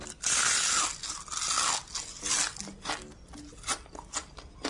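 Close-miked ASMR eating of fried grasshoppers: a long, loud crunch about half a second in, lasting about a second and a half, followed by a run of sharp, separate crunches as they are bitten and chewed.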